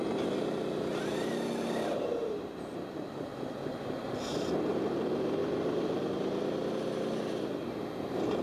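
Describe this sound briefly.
Radio-controlled scale model vehicle's motor running, its pitch rising and falling again and again with the throttle.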